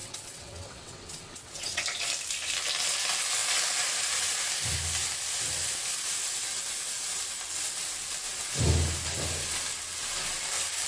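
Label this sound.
frying rice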